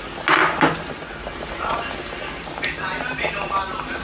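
Soup simmering in a stainless steel saucepan on a gas burner, with two sharp ringing clinks about half a second in and a smaller click near the end.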